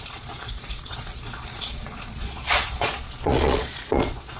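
Lemon juice trickling faintly from a small glass into a steel saucepan of cooked rice, then a few short knocks in the second half, the loudest about three and a half seconds in.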